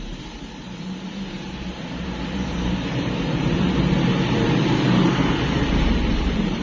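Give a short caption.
A vehicle's engine passing by.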